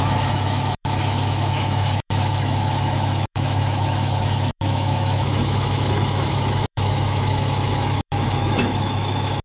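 Hydraulic straw baler's power unit, motor and hydraulic pump, running with a steady drone. The sound drops out for short silent gaps every second or so.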